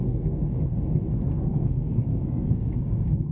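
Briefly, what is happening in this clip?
Car driving at a steady speed: a continuous low rumble of road and engine noise that stays even throughout.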